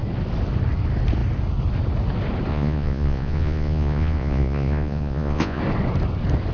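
Wind buffeting a GoPro's microphone while skiing downhill, a steady low rumble, with the hiss of skis sliding on snow underneath. One sharp click about five and a half seconds in.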